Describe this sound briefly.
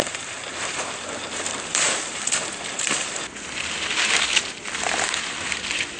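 Spruce branches being broken off by hand: twigs cracking and snapping among rustling needles and snow.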